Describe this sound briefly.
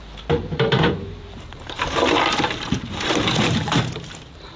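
Charcoal tipped from a metal pan into a steel barrel grill: a few sharp metal knocks.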